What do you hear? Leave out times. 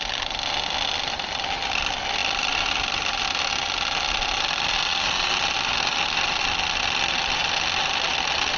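Several mini racing motorcycles' small engines running together on the starting grid, a steady high-pitched buzz.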